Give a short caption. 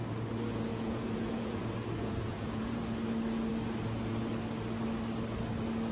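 Subway station platform noise: a steady rush with a low electrical hum running under it, and no wheel clatter or squeal.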